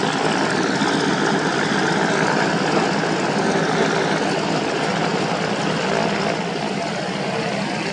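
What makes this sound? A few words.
aircraft engine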